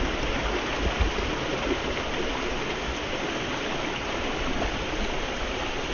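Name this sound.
stream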